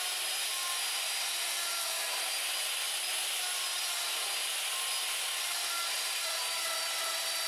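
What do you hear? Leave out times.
Router on a lathe bat duplicator running continuously as it cuts into a wooden bat blank, rough-carving it to shape: a steady high whine over the hiss of wood being chipped away, its pitch wavering slightly as the cut loads the motor.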